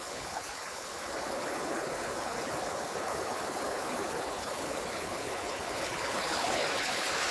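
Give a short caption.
Ocean surf heard close up at the water's edge: waves breaking and foam washing over the sand in a steady hiss. It swells in surges.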